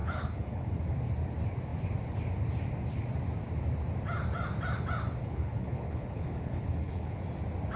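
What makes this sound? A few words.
bird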